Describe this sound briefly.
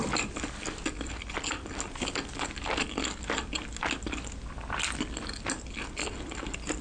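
Close-miked biting and chewing of a thin black-rice-crust pepperoni pizza: many small, irregular crunches and mouth clicks.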